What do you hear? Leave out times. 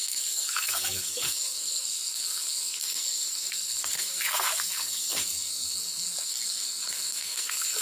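Steady high-pitched insect chirring.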